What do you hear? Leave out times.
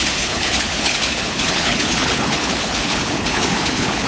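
New York City Subway trains, among them an R160-series F train, running through the station: a steady rumble of wheels on rail with clickety-clack over the rail joints.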